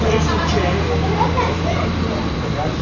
Zugeinfahrt des Zuges nach Laufen Delémont